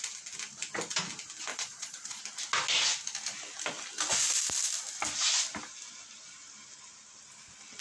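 A frying pan with a glass lid is slid off a glass induction hob and set down on a wooden trivet: scraping and handling noise, with a single clunk about four seconds in, amid light clicks and crackles.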